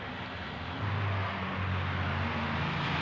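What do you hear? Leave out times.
A vehicle passing.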